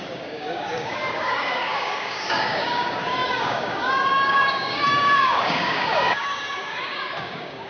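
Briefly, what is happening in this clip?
Volleyball game sounds in a gymnasium: repeated high-pitched squeaks of shoes on the court floor and players calling out, with a few sharp hits of the ball, echoing in the large hall.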